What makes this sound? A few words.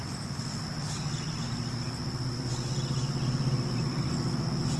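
insects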